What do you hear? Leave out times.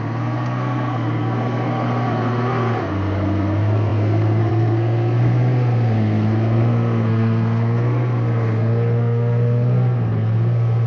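Nissan Patrol's diesel engine working under load as the 4x4 climbs a muddy forest track, growing steadily louder as it approaches and passes, its revs rising and falling.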